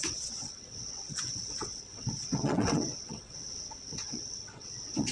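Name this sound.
cricket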